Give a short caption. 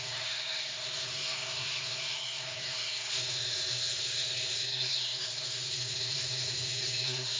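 Electric hair clippers running with a steady buzz while shaving a man's head.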